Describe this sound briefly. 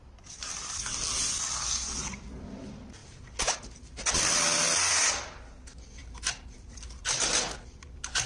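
A power drill bores into concrete in two long runs.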